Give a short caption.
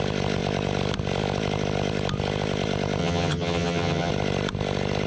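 Ported Stihl 500i fuel-injected two-stroke chainsaw engine running.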